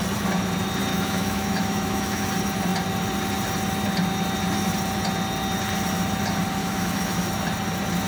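Hyd-Mech S23A horizontal bandsaw running with a steady machine hum and a held tone, as its saw head rises. A faint light tick comes about once a second.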